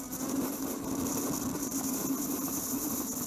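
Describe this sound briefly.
Motorcycle engine running steadily at light throttle.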